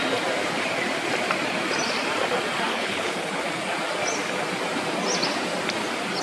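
Steady outdoor background rush with faint short high chirps repeating every second or so.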